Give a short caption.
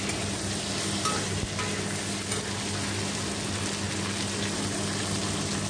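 Onions, tomatoes and potato pieces sizzling in oil in a black kadai on a gas stove, with a metal spatula scraping and clicking against the pan as they are stirred. A steady low hum runs underneath.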